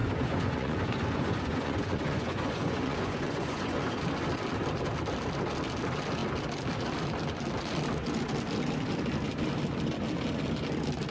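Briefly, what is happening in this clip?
Rinse water from a Ryko SoftGloss Maxx car wash spraying hard onto the car's windshield and body, heard from inside the car as a loud, steady rain-like rush.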